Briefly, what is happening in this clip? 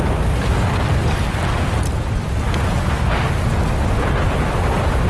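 Erupting volcanic vent with a lava pond: a deep, steady rumble with irregular crackling bursts as the lava churns and spatters.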